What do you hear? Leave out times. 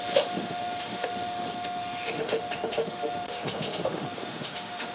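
Steady machine noise with a constant whine, broken by a few sharp knocks and a couple of brief high chirps.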